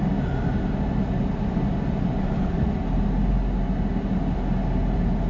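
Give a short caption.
Steady road and engine noise heard from inside a moving car.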